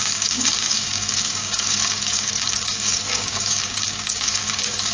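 Sliced mushrooms sizzling in hot oil in a frying pan: a steady crackle of many small pops, over a low steady hum.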